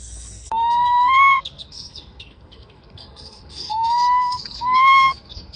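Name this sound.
macaque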